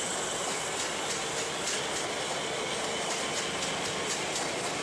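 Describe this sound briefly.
Melbourne suburban electric trains running through the station.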